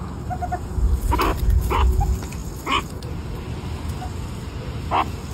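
Short, high-pitched animal calls, about five of them at irregular intervals, each very brief and faint.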